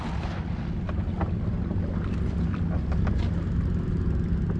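Small boat engine running steadily with a low drone, with a few light knocks over it.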